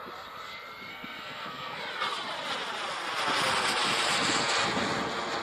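JetCat P-180 turbine of a BVM Ultra Bandit RC jet making a fly-by: turbine whine and jet exhaust noise grow louder, are loudest about four seconds in, then start to fade as it passes.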